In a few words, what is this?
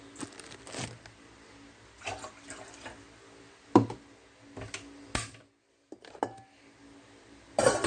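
kitchen sounds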